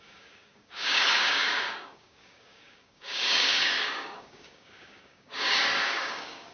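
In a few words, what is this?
mouth inflation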